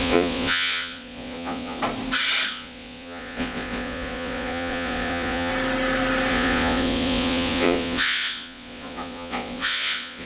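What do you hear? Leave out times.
Daewoo DVC-320 vertical machining center running: a steady hiss with a low hum.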